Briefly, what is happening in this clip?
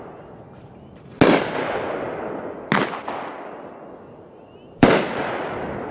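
A 500-gram consumer firework cake firing shot after shot.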